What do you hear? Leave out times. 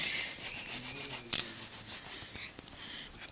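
A knife blade scraping along a whole fish's skin in short, scratchy strokes as the fish is cleaned.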